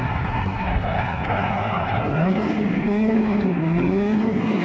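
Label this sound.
drift car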